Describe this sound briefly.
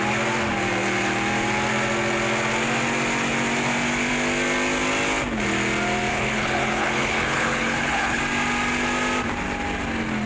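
Pontiac Firebird race car's V8 engine at racing speed, heard from inside the stripped cockpit. The engine note climbs steadily under throttle and falls off sharply a few times as the driver lifts, brakes and shifts for corners.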